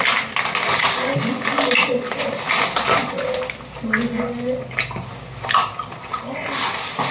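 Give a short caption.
Crinkling of a candy bag as a hand rummages in it for a gummy: a run of short, irregular crackles.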